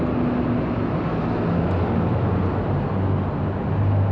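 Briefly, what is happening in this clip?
City street traffic: a steady rush of passing cars and buses with a low engine hum that swells and fades.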